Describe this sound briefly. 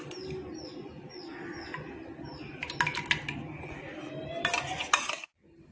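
Light metallic clinks and knocks of an aluminium kadai and a steel tumbler as ghee is poured into the pan of oil.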